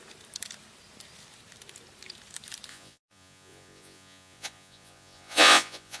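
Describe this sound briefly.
Boiled crab shells being cracked and pulled apart by hand.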